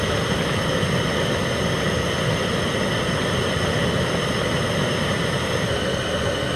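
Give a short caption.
Portable gas burner running under a pot of fish soup at a full boil: a steady roar with bubbling.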